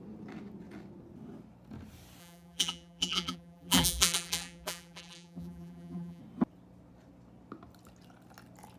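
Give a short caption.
Crisp crunches of tortilla chips being bitten and chewed.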